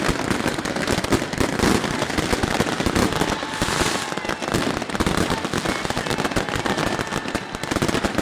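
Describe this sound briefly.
A dense, unbroken barrage of New Year firecrackers and fireworks going off, rapid cracks and bangs overlapping.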